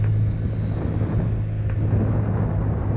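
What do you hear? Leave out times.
Honda Elite CH80 scooter's 80cc single-cylinder four-stroke engine running on the move, with wind rushing over the microphone.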